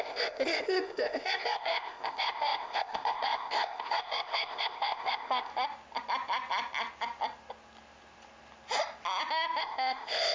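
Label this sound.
child laughing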